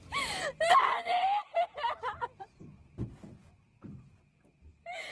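High-pitched wordless shrieks in short bursts with gliding pitch, then two dull thuds in the middle, a quieter stretch, and the shrieking voices again near the end.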